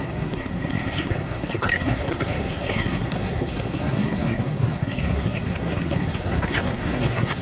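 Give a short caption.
Flock of young chickens, about 14 to 15 weeks old, clucking and giving many short high calls.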